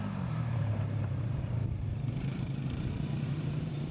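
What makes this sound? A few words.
dirt bike engine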